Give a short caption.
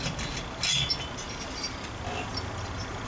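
Light metallic clinks and taps as a finned aluminium Puch high-compression cylinder head is handled and fitted down over the cylinder studs of a Tomos A35 moped engine.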